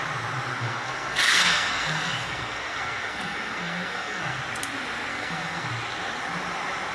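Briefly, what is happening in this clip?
Wrenches clicking and clinking on the front lower control arm bolts as they are worked loose.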